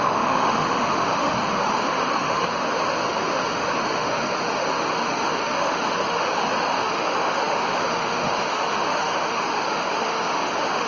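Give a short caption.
A stream running high after heavy rain, its fast water rushing steadily over stones.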